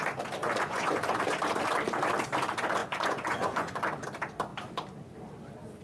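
A small audience applauding, a dense patter of hand claps that thins out and dies away about four and a half seconds in.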